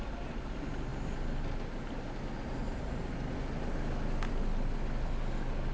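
Steady engine and road noise of a car being driven, heard from inside the cabin, growing somewhat louder in the second half. There is a single sharp click about four seconds in.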